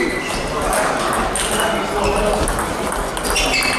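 Table tennis balls clicking off bats and tables in quick, irregular strokes from rallies at several tables at once, over a background of players' voices.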